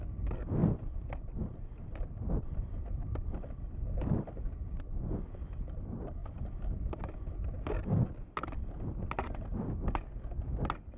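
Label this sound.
wind noise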